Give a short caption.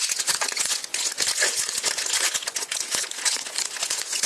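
A foil trading-card packet being crinkled and torn open by hand.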